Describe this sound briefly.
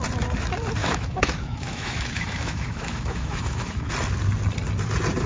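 Hens clucking close by.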